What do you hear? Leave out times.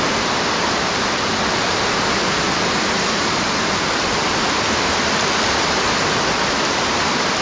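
Steady rush of a waterfall and fast-flowing river: an even, unbroken hiss of white water that does not change.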